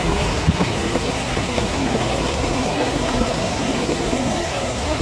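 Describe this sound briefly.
Clarified water spilling over the weir plates of a thickener into its overflow launder: a steady rush of running water.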